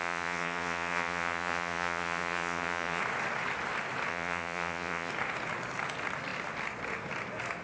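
Audience applauding steadily: a dense, continuous patter of many hands clapping.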